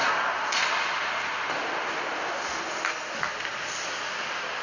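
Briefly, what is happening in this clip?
Ice hockey rink ambience with scattered sharp clicks of sticks and puck.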